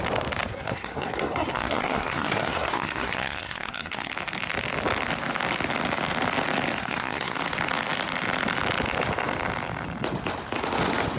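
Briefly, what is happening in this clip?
A long string of firecrackers going off, a rapid, continuous crackle of bangs that never pauses.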